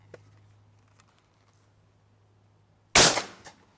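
A single shotgun shot, loud and sudden about three seconds in, dying away quickly, with a much fainter crack about half a second after it.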